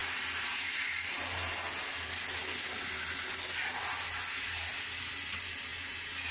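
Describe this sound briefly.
Hand-held shower head spraying water onto a wet cat in a shower tray.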